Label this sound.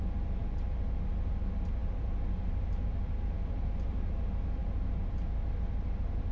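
crane engine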